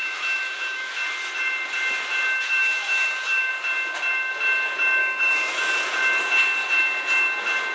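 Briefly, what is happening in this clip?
Canadian Pacific freight cars rolling steadily past, their wheels clattering over the rails, with the grade crossing's warning bell ringing throughout as a steady high tone.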